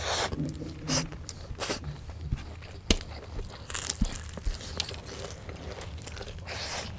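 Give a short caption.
Close-miked eating sounds: two people chewing and biting hand-fed mouthfuls of pancit bihon rice noodles and crispy lumpia.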